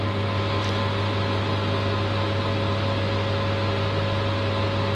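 Steady electrical hum: a low drone with a few fixed higher tones over a faint hiss, unchanging throughout.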